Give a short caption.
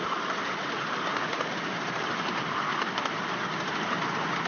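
Miniature steam railway train running along the line, heard from aboard an open carriage: a steady rumble of wheels on the rails.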